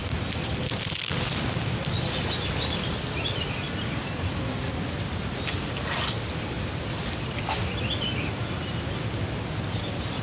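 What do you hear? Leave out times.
Open-air ambience over a shallow lotus swamp with faint scattered chirps and a handful of brief sharp clicks or knocks.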